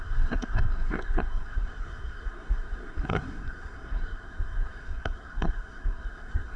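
Low thumping and rumble from a camera carried by a futsal player as he moves about, with scattered sharp knocks; the loudest knock comes about three and a half seconds in and two more come close together near the end.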